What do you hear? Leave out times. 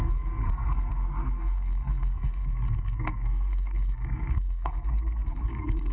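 Steady low rumble of wind and riding noise on a bicycle-mounted GoPro's microphone during a ride, with a few sharp clicks scattered through it.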